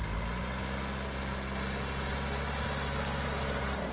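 Backhoe loader's diesel engine running steadily under load as its front bucket digs a pit in the soil.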